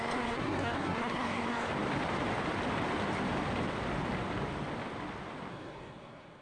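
Steady rain falling, an even hiss with a few faint drip ticks, fading out over the last few seconds.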